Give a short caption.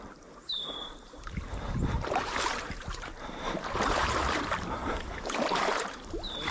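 Water sloshing and swishing around a wader's legs as a person wades through a shallow slough, in repeated surges with the strides.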